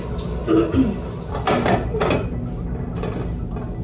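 Hard kitchen items knocking and clattering as they are handled at the sink and counter: three sharp knocks in quick succession a little under two seconds in.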